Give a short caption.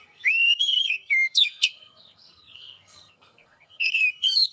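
Oriental magpie-robin singing.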